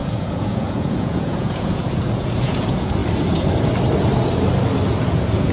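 Wind buffeting the microphone: a steady low rush of noise.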